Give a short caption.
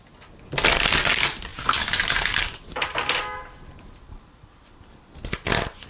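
A deck of oracle cards being shuffled by hand in about five short bursts of riffling and slapping, with brief pauses in between.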